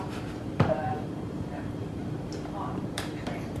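Two light clicks of a spoon against a feeding bowl, about a second in and near the end, with brief soft voice sounds and a steady low hum in the room.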